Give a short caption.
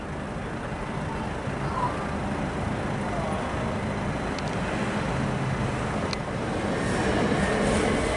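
A passenger train passes over a road level crossing, running and rumbling.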